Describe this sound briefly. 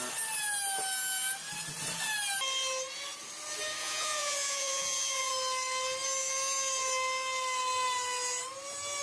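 Pneumatic brad nailer firing a quick series of shots into a wooden panel frame.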